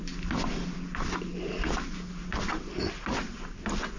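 Footsteps going down the fire tower's stairs: a run of sharp knocks, about three a second.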